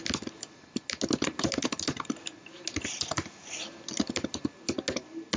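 Typing on a computer keyboard: quick runs of irregular key clicks with short pauses between them, as a short line of text is typed.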